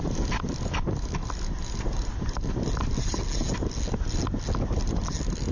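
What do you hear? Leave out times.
Penn Battle II 3000 spinning reel being worked against a hooked fish, its mechanism clicking irregularly, over a steady low wind rumble on the microphone.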